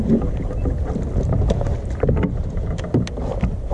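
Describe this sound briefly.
Fishing kayak on the water: water splashing and lapping at the hull, with scattered light knocks.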